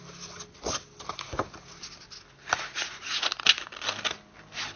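Paper cards and journal pages rustling and scraping as they are handled and turned: an irregular string of short, crisp rustles.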